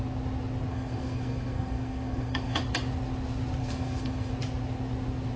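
Steady low machine hum in a small room, with a few faint light clicks around the middle.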